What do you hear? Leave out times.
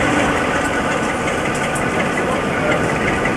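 Diesel locomotive engine running steadily as the locomotive moves slowly along the track with a rake of coaches.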